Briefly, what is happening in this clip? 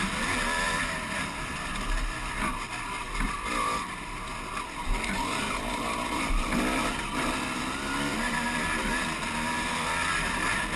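Dirt bike engine running as it rides a rough desert trail, its pitch rising and falling with the throttle, with occasional sharp knocks from the bumps.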